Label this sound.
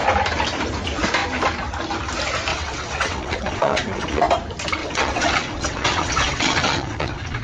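dishes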